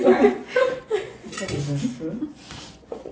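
Spoons clinking and scraping against plates of rice and mince, several short sharp clicks, with low voices and a little laughter.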